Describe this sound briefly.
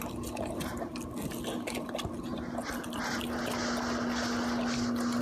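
A Basenji–Pharaoh Hound dog licking and chewing wet, oily food from a stainless steel bowl.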